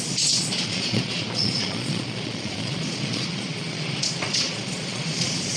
Hummingbirds clustering around feeder at Café Colibri near entrance to Monteverde Cloud Forest Reserve. A quadraphonic recording mixed binaurally. Zoom H2 placed very close to feeder.